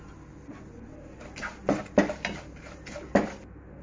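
A spoon clinking and scraping against a stainless steel pan while stirring chilli powder into a tempering of oil, curry leaves and dried red chillies. A run of sharp clinks starts about one and a half seconds in, the loudest a little after two seconds.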